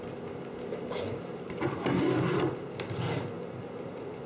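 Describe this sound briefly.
Light handling noises of a small brushless motor and an oscilloscope probe being moved about on a bench mat: a few soft knocks and rustles.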